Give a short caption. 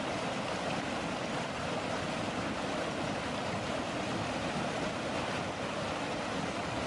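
Fast stream water rushing and splashing steadily around a small 3D-printed micro water turbine held down in the current, the water churning and frothing behind it where the builder says it is cavitating.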